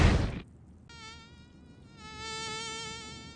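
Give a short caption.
Mosquito whine, a thin buzzing drone that wavers in pitch as it flies in and out several times.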